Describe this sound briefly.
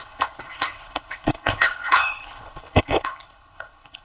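Aluminium rice pot knocking and clanking as it is handled and scooped from by hand. There are a few sharp metallic knocks with a brief ring.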